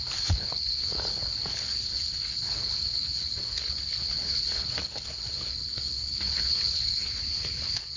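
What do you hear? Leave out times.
A steady, high-pitched chorus of crickets and other night insects, with scattered crackles, snaps and rustles of steps and hands in dry leaf litter; a few sharper snaps stand out.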